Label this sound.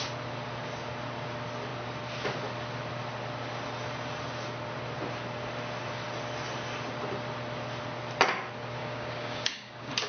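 wood rubbing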